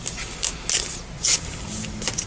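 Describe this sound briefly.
Trading cards being handled and sorted by hand: a string of short slides and flicks as cards are picked up, shown and laid down on the pile, over a low steady hum.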